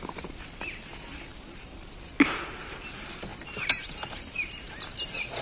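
Outdoor ambience with birds chirping, including a quick run of high chirps in the second half. There is a knock about two seconds in and a sharp click about three and a half seconds in, as a plastic knapsack sprayer is lifted and its shoulder straps are put on.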